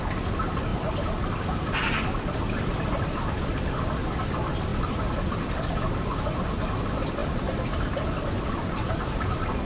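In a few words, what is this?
background noise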